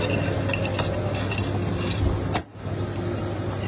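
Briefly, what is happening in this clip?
Metal clinks and knocks from a single-phase electric pump motor being taken apart, as its metal end cover is handled and set down on the bench.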